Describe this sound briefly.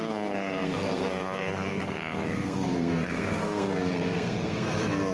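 Several tuned 130cc four-stroke racing motorcycles passing at full throttle. Their engines overlap, each climbing in pitch through a gear and dropping back at the shift, over and over.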